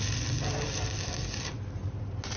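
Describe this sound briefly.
Stick (manual arc) welding on a steel air compressor tank: the arc crackles and sizzles steadily over a low hum.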